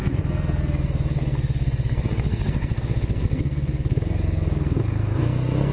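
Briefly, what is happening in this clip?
Suzuki GS500E parallel-twin engine running while the bike is ridden, heard with wind noise rushing over the microphone.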